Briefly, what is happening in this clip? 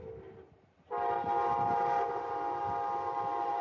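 Brightline passenger train's horn sounding for a road crossing.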